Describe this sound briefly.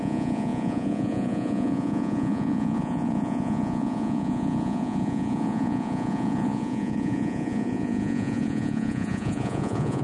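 Reconditioned diesel engine of a Denyo generator set running at a steady speed.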